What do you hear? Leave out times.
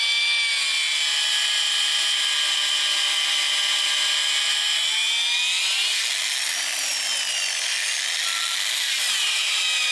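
Corded electric drill with a long drill bit boring deep into thick hardwood timber, running steadily. Its motor whine dips and recovers a few times as the bit loads up in the wood.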